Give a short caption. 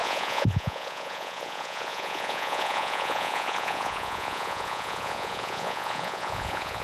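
Rushing mountain river water, a steady hiss.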